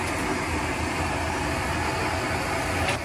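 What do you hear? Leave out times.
Steady roadside street noise: a continuous low rumble with a hiss, typical of traffic passing a street-food stall.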